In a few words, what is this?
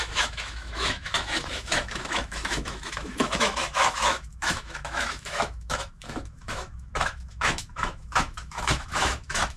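mud plaster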